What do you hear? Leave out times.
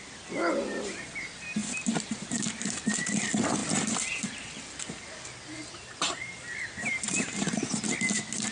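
A puppy licking and pawing at a flat board on paving.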